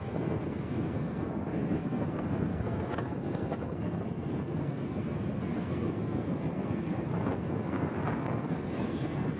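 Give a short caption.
Wind buffeting the microphone over the steady running of a motorbike riding along at road speed.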